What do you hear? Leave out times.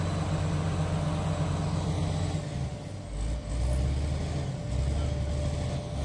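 Heavy diesel engine of a Sany SY215C hydraulic excavator running and pulling harder and easing off in turn as its bucket digs mud.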